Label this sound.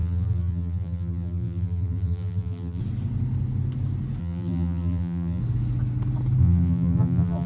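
engine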